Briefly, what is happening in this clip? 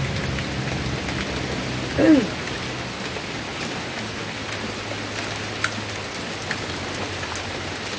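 Steady rain falling on a wooden deck and the leaves around it, with scattered sharp taps of drops.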